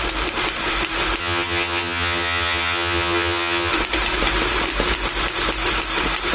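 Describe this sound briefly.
RigidBot 3D printer printing: its stepper motors and fan run with a steady whir and hiss, broken by frequent clusters of sharp rapid clicks.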